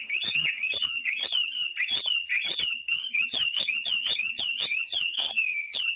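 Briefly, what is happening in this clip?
Caged songbird singing a loud, fast series of whistled notes with a few sharp clicks.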